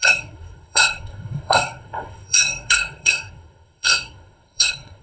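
Glass mixing bowl clinking as dough is kneaded by hand in it: about nine short, ringing clinks, unevenly spaced, over faint handling noise.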